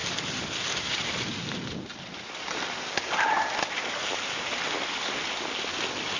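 Skis sliding fast over hard-packed, rutted snow while a dog tows the skier: a steady, crackly hiss.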